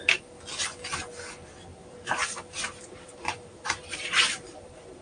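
Paper pages being leafed through: a series of short, faint rustles as the pages are turned to find a passage.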